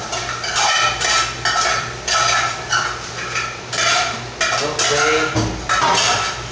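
A metal utensil scraping and knocking against a frying pan while food is scraped out of it into a bowl: a series of uneven scrapes and clanks, about one every second.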